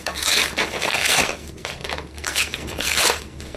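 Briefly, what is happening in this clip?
Plastic blister pack with a card backing being pried, torn and crinkled open by hand, in irregular crackles and rips.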